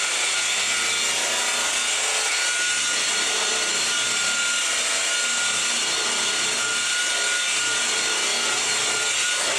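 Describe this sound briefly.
DeWalt rotary polisher running steadily with a foam pad pressed on car paint, a steady motor whine over the pad's rubbing.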